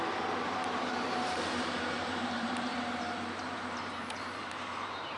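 A motor vehicle's engine hum with road noise, slowly fading, with a few faint clicks.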